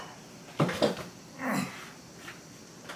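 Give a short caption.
Wooden guitar body blanks and metal tools being handled on a wooden workbench: an irregular string of knocks and clatters, some with a short metallic ring.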